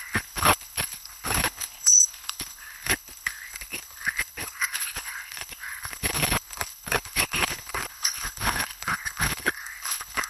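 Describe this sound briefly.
A bird calling in short repeated notes, in several bouts, with three sharp clinks of metal fork parts being handled.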